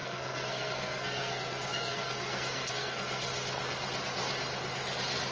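Freight train running by: a steady diesel engine drone over rolling noise, with one sharp click about two and a half seconds in.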